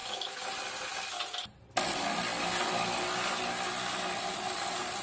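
Cordless power tool running in two long runs, with a short break about one and a half seconds in, as it spins out the 13 mm screws holding the muffler to the chassis.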